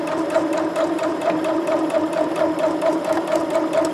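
Janome domestic electric sewing machine running steadily, stitching through fabric: a steady motor hum with a rapid, even clatter of needle strokes.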